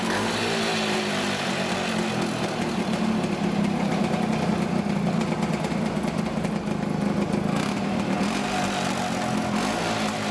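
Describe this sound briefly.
Puch SGS 250's split-single two-stroke engine, two pistons sharing one combustion chamber, running steadily at low revs with a slightly wavering pitch.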